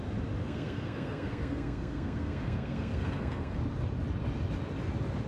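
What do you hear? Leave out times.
Freight train cars rolling past close by: a steady rumble of steel wheels on rail, with clicking of wheels over the rail joints.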